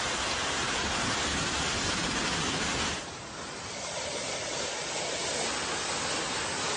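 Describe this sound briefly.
Steady rushing of muddy floodwater pouring across a street.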